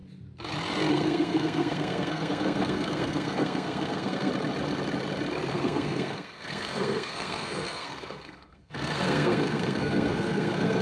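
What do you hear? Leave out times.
Corded electric jigsaw sawing through a wooden board. It runs in four stretches.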